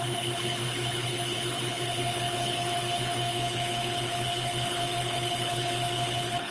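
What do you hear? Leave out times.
Metal lathe running steadily while turning a ductile iron workpiece, with a steady mechanical whine of several tones.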